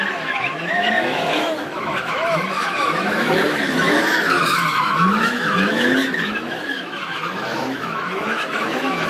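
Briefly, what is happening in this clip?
A car doing donuts.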